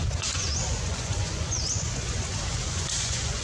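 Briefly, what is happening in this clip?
Outdoor tree-canopy ambience.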